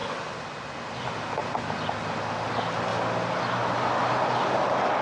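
Outdoor background hiss that slowly grows louder, with a few short chirps about a second in.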